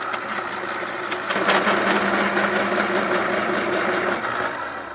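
Electric pencil sharpener's motor starting up and running as a pencil is pushed in, the cutter grinding louder from about one and a half seconds in, then winding down near the end. The sharpener is working again after a jam of erasers and debris was cleared from it.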